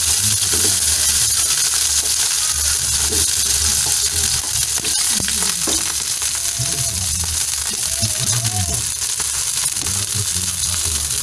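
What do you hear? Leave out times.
Green beans (Baguio beans) sizzling in hot oil in a stainless-steel wok: a steady frying hiss.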